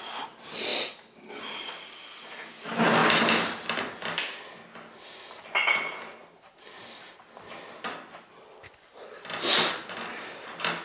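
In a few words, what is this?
drain snake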